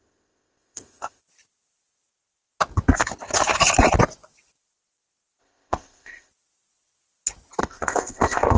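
Tarot cards being handled: two short spells of rustling, clicking card stock, one about two and a half seconds in and another near the end, with a few single light clicks between.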